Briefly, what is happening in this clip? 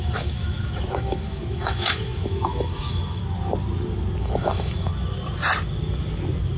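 Outdoor ambience over a steady low rumble: scattered light clicks, crackles and brief rustles of dry leaf litter. A faint, rapid high chirping comes and goes.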